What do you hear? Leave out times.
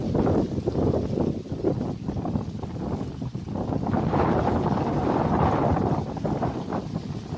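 Gusty wind buffeting the microphone, rising and falling.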